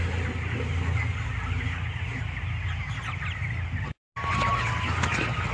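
A shed full of 27-day-old broiler chickens clucking and peeping continuously over a steady low hum. The sound cuts out for a moment about four seconds in.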